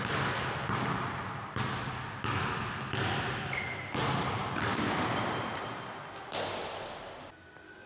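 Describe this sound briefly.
Basketball dribbled on a hardwood gym floor.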